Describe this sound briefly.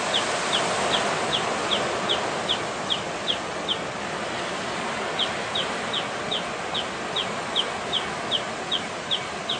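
Heavy surf breaking on a beach, a steady roar of waves.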